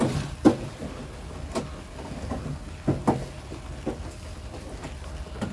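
A socket wrench undoing a 10mm nut on a van's front door handle mounting, with a handful of scattered metallic clicks and knocks of the tool against the steel door.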